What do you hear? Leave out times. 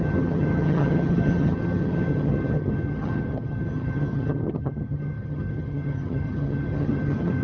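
Loaded covered hopper cars of a grain train rolling past, wheels clattering and rumbling on the rails.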